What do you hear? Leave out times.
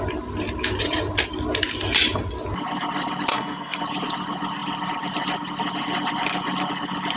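Scattered plastic clicks, knocks and rattles as a toy RC car's plastic body shell and chassis are handled and fitted together.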